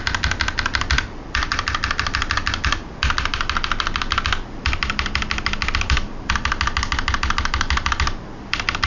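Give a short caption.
Fast typing on a mechanical keyboard fitted with Akko CS switches.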